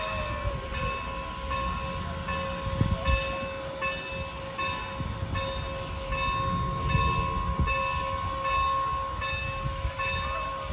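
Steam locomotive with its bell ringing evenly, about two strokes a second, over the low, uneven rumble and chuff of the engine working a passenger train.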